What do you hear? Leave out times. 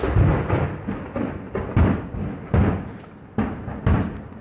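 Aerial firework shells bursting, a dozen or so deep bangs at irregular intervals, each one trailing off before the next.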